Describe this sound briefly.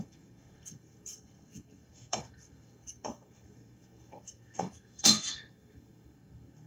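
Hand screwdriver driving screws to fasten a ceiling fan's mounting bracket to the electrical box overhead: irregular scattered clicks and clinks.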